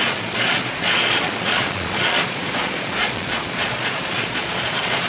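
Paintbrush rubbing oil paint onto a stretched canvas in short scrubbing strokes, about two a second, thinning to a faint steady hiss in the second half.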